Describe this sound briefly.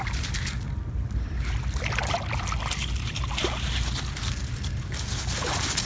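Sea water sloshing and trickling.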